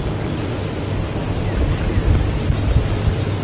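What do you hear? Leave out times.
Steady high-pitched insect chorus, unbroken, over a low rumble.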